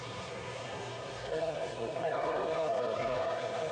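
Large tubular wind chime set ringing by hand. Several long, overlapping tones sound together, with new notes joining about a second and a half and two seconds in, each ringing on.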